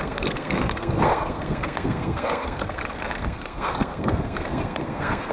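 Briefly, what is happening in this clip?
Full-suspension mountain bike (2014 Giant Trance) descending a rocky dirt trail: knobby tyres rolling and crunching over dirt and stones, with constant irregular rattles and knocks from the bike over rough ground, and wind buffeting the microphone.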